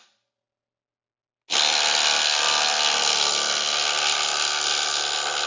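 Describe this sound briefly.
DeWalt 20V cordless impact driver hammering a lag bolt into a timber beam. It runs steadily.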